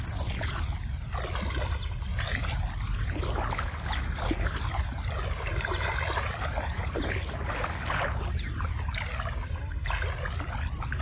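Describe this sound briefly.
Shallow water sloshing and swishing around a person's legs as she wades slowly through it, in a faint, even wash, over a low steady rumble.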